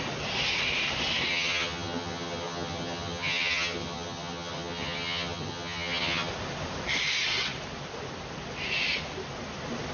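White cockatoos screeching: a series of harsh, raspy calls every second or two, the loudest about three and seven seconds in, over the steady rush of a waterfall and stream.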